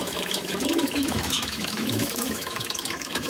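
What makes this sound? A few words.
pouring water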